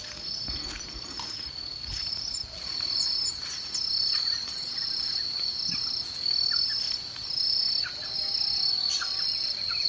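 Steady, high-pitched chorus of insects, one continuous trill with a second trill pulsing on and off above it, and a few faint bird chirps scattered through. A light low rumble of wind on the microphone runs underneath.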